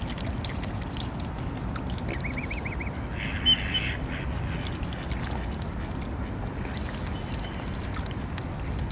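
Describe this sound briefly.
Mute swans and mallards feeding on floating pellets at the water's edge: steady small dabbling and pecking clicks and water sloshing over a low background rumble.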